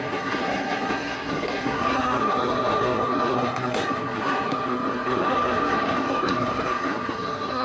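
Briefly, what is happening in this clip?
Automatic lathe running and cutting bar stock.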